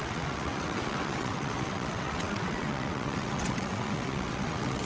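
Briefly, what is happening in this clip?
Steady, even hum of city street traffic.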